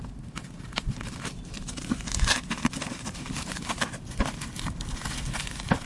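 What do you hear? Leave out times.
Plastic wrap and a plastic bag being cut and pulled open with scissors.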